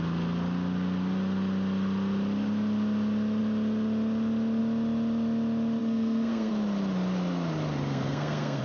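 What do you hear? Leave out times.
John Deere Super Farm pulling tractor's turbocharged diesel engine at full power during a pull, heard from the driver's seat.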